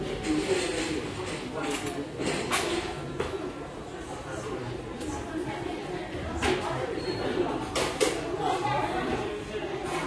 cheap restaurants in japan
ambience, city, field-recording, noise